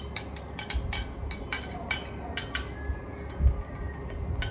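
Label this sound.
spoon in glass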